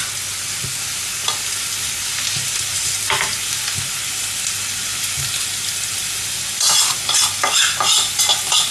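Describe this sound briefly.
Chicken pieces and onions sizzling steadily in hot oil in a frying pan.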